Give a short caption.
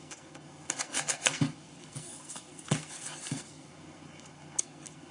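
Small cardboard mailing box being slit open with a craft knife and handled: quick scratchy cutting and tearing strokes, and handling knocks on the cardboard.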